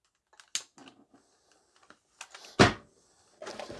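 Hard plastic parts of a Dyson V7 cordless vacuum being handled: a few light clicks, then one sharp knock about three seconds in.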